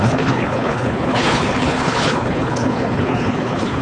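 Steady outdoor background noise with a faint low hum, and a brief soft hiss about one and a half seconds in.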